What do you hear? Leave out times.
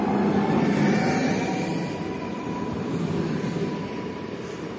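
A 45WE electric multiple unit comes into the platform and pulls away. Its motor whine falls in pitch as it slows.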